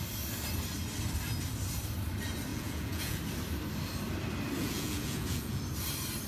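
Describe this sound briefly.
A long train rolling past.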